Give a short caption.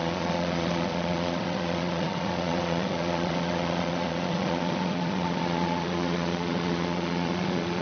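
Single-engine Cessna's piston engine and propeller droning steadily in cruise, heard inside the cabin over a wash of wind and cabin noise. The pitch holds constant, and a higher whine fades in and out.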